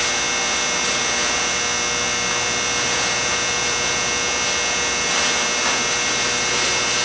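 Steady electrical mains hum: a low drone with faint steady high tones above it.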